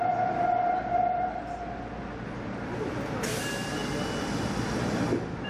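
Subway train standing at a station platform, its equipment running with a steady noise. A held tone sounds for about two seconds near the start, and a hiss lasts about two seconds midway.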